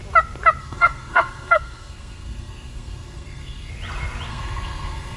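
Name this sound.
turkey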